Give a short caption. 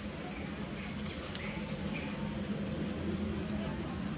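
Steady, high-pitched insect chorus buzzing without a break.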